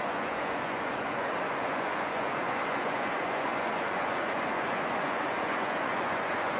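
River in flash flood, its swollen, turbulent water rushing past in a steady, unbroken noise.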